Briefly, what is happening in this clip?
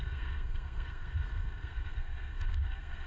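Wind buffeting the microphone of a mountain bike's camera while riding a dry dirt trail.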